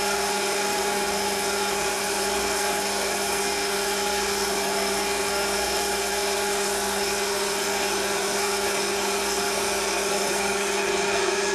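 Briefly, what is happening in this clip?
Hafco AL-960B metal lathe running steadily under load with a constant whine while the tool takes a heavy cut in hard steel, removing excess material.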